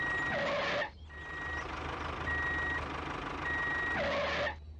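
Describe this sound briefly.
A truck's diesel engine running with a fast, even pulse.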